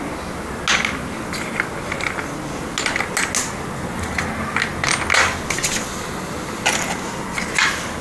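Scattered light clicks and clinks of hard baked-clay pieces knocking against one another and the steel plate as hands sift through them, the sharpest a little past halfway.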